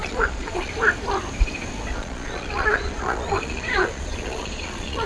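Frogs croaking: a faint, irregular run of short calls, several a second.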